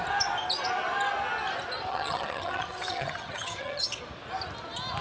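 Game sound from a basketball court: sneakers squeaking on the hardwood and the ball dribbling, over a murmur of arena crowd and players' voices.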